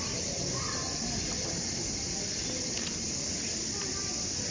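Steady high-pitched chorus of insects, an unbroken hiss with no pauses, and faint voices murmuring underneath.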